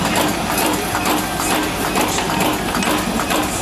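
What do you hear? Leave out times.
Workshop machinery clattering: a quick, irregular run of clicks and knocks over a steady mechanical din.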